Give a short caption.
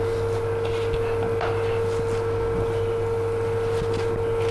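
A hand squishing and kneading a soft mash of boiled potato and chickpeas with chopped onion and herbs in a plastic bowl, over a steady low hum with a constant faint tone, and a few light clicks.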